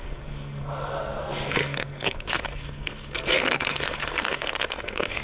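Plastic bags crinkling and rustling as a hand rummages through them, in a dense run of irregular crackles that is busiest from about one and a half seconds in.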